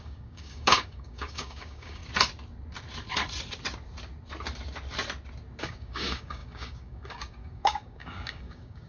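Hard plastic packaging of a diecast model truck being handled and opened: a run of sharp plastic clicks and crackles, the loudest snaps at the very start, about a second in, about two and a half seconds in and near eight seconds.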